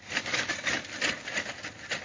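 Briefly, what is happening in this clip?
Small metal fire shovel clinking and crunching through lumps of solid fuel while a homemade Stirling engine's firebox is stoked.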